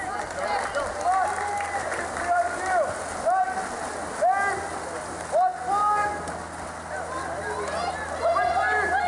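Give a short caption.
Water splashing as water polo players swim and fight for the ball, under a steady wash of noise.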